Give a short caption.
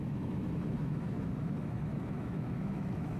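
Steady in-flight cabin noise of a Boeing 747-400: engine and airflow noise heard inside the cabin, heaviest in a low hum.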